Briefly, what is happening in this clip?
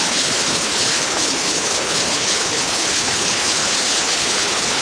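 Freefall wind rushing over a skydiver's camera microphone, a steady loud hiss.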